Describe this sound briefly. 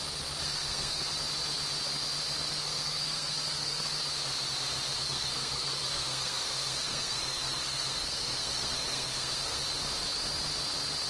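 Holy Stone U818A quadcopter's four motors and propellers whining steadily in flight, heard very loud and close from the drone's own onboard camera. The high whine holds a nearly constant pitch, over a steady low hum.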